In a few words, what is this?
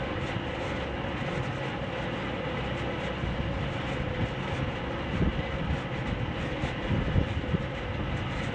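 background drone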